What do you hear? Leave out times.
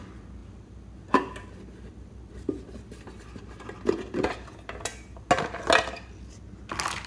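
Hands handling hard plastic cosmetics and crinkly plastic toy packaging. Irregular clicks and taps of plastic come with short bursts of crinkling.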